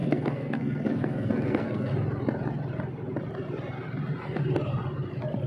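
Motorcycle engine of a tricycle (motorcycle with sidecar) running a short way ahead, a steady low drone, over street traffic noise with light clicks and rattles.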